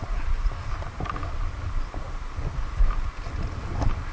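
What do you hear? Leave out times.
Wind buffeting the microphone over the crunch of ski-boot steps in packed snow while climbing a bootpack, with scattered light clicks and knocks from the ski poles.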